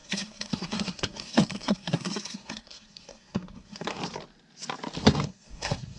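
Irregular crunching and knocking on snowy lake ice, with a quieter spell near the middle and the loudest knock about five seconds in.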